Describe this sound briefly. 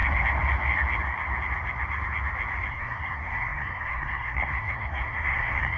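A dense chorus of many frogs croaking at once without a break, the calls pulsing rapidly.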